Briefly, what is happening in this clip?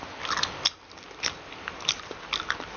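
Close-miked mukbang eating: a person biting and chewing battered chicken feet with his mouth open, full of small crisp clicks and wet smacking. There are a few brief breaks in the sound.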